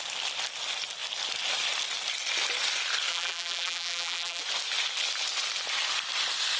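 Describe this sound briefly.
Rohu fish pieces frying in hot oil in a wok: a steady sizzle dotted with many small crackles as they are turned to fry the other side.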